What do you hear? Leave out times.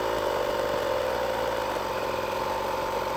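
AdoreTrip battery-powered portable air compressor running steadily, inflating a flat race tire from 0 PSI toward its 32 PSI set point.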